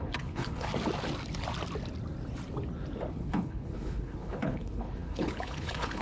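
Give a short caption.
A hooked flathead splashing at the surface and a landing net sloshing into the water as the fish is netted beside a small aluminium boat. Several sharp splashes and knocks.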